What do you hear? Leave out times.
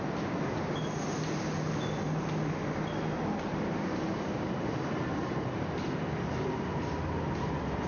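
Milan Metro Line 1 train running at speed, heard from inside the carriage: a steady loud rumble of wheels on rails.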